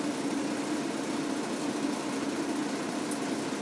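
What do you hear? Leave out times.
A Mercedes-Benz O405 bus's OM447H six-cylinder diesel running steadily.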